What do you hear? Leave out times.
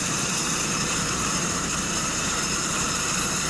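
Turbo Thrush agricultural aircraft's turboprop engine running at ground idle: a steady turbine whine over propeller and exhaust rumble, unchanging throughout.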